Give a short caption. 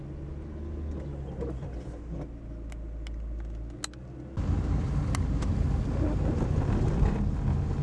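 A car driving slowly over a road awash with storm runoff, heard from inside the car: a steady low engine and road rumble with the hiss and scattered ticks of the tyres going through water and grit.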